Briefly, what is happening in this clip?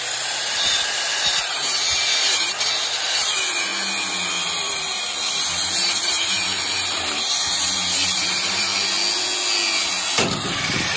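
Corded angle grinder with a cut-off disc cutting through steel angle iron: a steady, high-pitched grinding whose tone wavers as the disc bites into the metal.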